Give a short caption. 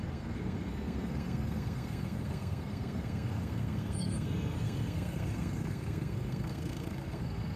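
Steady low rumble of a jeepney's engine running close by, mixed with street traffic, with voices in the background.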